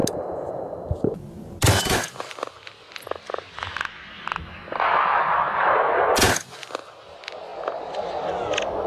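Two rifle shots about four and a half seconds apart, each a sharp crack with a short ringing tail, and fainter clicks in between.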